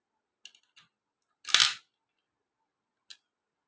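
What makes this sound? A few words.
screwdriver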